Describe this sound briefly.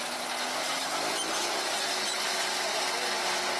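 Lancer 7500 dry fertilizer spreader running, its spinner discs flinging granulated urea with a loud, steady hiss over a mechanical whine.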